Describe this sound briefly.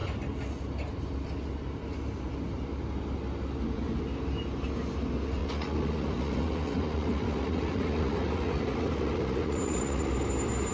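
Diesel shunting locomotive hauling tank wagons past at close range, its engine running with a steady drone that grows louder as it nears.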